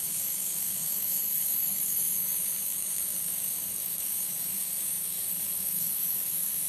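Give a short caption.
Handheld 2 kW fiber laser welder (Sky Fire Mobile Weldstar) welding stainless steel with 0.8 mm filler wire.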